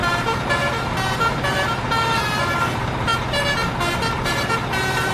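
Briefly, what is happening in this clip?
Steady truck engine running sound with a constant low drone. Many short, high-pitched tones are scattered over it.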